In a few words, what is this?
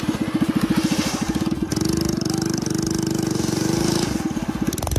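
go-kart engine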